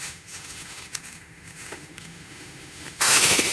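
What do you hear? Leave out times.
Dry fallen leaves crackling and rustling as hands rake through the leaf litter searching for coffee cherries.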